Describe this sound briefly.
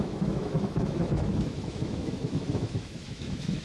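Thunderstorm: rain with rumbling thunder that slowly dies away.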